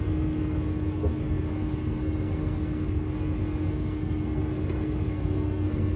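Diesel engine of the lifting tractor running steadily, heard from inside its cab: a constant low hum with a steady tone over it.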